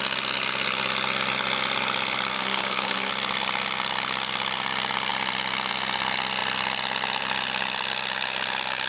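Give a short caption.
Diesel farm tractor engine running flat out as it drags a weight-transfer pulling sled.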